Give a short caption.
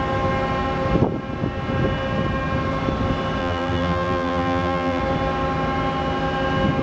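Steady machinery hum with several fixed pitches from a ferry and its loading ramp as the ramp is lowered onto the ship.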